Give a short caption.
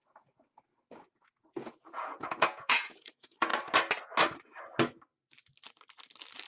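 Foil wrapper of an Upper Deck Premier hockey card pack crinkling and tearing as it is opened by hand.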